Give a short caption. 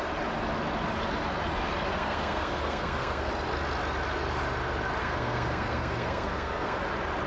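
Norfolk Southern diesel road-switcher locomotive running as it moves slowly through the yard on switching duty, its engine a steady low hum over a constant rumble.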